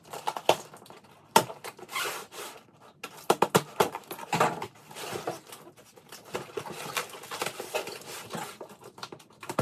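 A cardboard shipping box being opened and handled: packing tape slit and torn, and the cardboard rustling, scraping and knocking in irregular bursts, with one sharp knock a little under one and a half seconds in.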